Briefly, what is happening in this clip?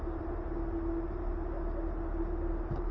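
Steady hum and low rumble of an air-supported sports dome's inflation blowers and air handling, one even tone over a deep drone.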